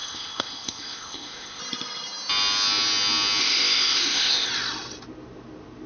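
Xiaomi Mijia lint remover's small electric motor and spinning cutter running on fabric, with a few clicks. About two and a half seconds in it runs much louder with a high whine, then winds down with a falling whine and stops about five seconds in.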